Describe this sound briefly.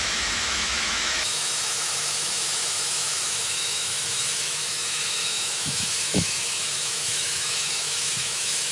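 Dyson Airwrap hair styler with its smoothing brush switched on at high heat and high fan speed.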